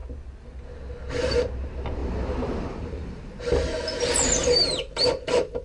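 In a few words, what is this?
cordless drill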